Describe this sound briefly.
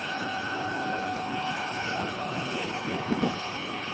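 A steady engine drone over outdoor noise, its tone falling slowly in pitch the whole time.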